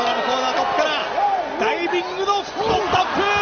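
An excited voice calling out over wrestling match footage, with one sharp thud about three seconds in and a long, steadily held call near the end.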